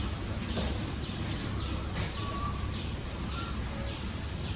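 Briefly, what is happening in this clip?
Steady low background rumble with faint, short bird chirps now and then.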